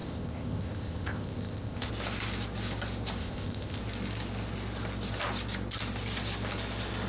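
Release paper being peeled off the silicone adhesive film on the back of a rice-paper painting: soft, continuous crinkling and crackling of paper, with a couple of sharper crackles late on, over a steady low hum.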